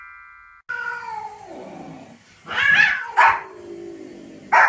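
A cat meowing in two long, drawn-out calls that fall in pitch, while a white Pomeranian answers with three short, sharp barks, the loudest sounds.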